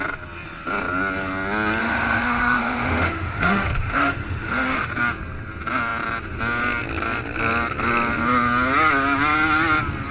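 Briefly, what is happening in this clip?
Yamaha YZ85's 85cc two-stroke single-cylinder engine being ridden hard on a motocross track, revving up through the gears, its pitch climbing and dropping back again and again as the throttle is opened and chopped.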